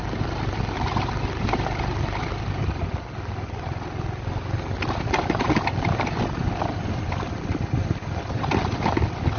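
Yamaha NMax 155 scooter's single-cylinder four-stroke engine running steadily while riding up a rough dirt road, with scattered knocks and rattles from the bumps.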